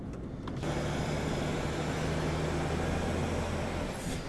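Lorry's diesel engine pulling away under load, heard from inside the cab. The sound swells suddenly about half a second in, then holds as a steady low drone for about three seconds.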